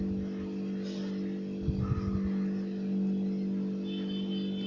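Steady low hum, with a short cluster of soft low knocks about two seconds in from a silicone spatula folding flour into cake batter in a steel bowl.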